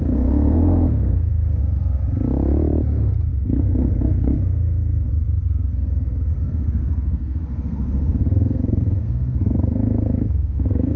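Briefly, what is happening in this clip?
An off-road vehicle's engine running with a steady low rumble, the throttle rising and easing off repeatedly, with some clatter.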